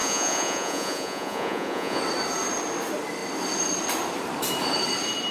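Subway train running through the station, its wheels squealing in several high, steady tones that come and go over a steady rumble. A lower squeal joins about four and a half seconds in.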